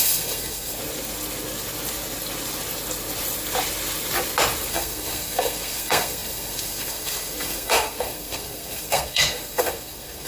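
Ground beef sizzling as it browns in a pan, stirred with a utensil that knocks sharply against the pan several times.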